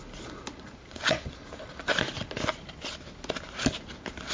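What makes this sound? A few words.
card packet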